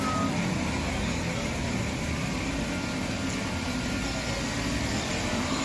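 Steady engine hum, even and unbroken, with most of its weight low down.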